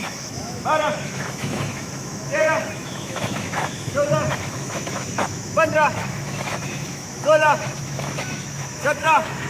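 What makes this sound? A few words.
shouting voice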